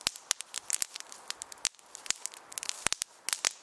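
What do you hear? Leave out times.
Small kindling fire of split wood sticks crackling and popping.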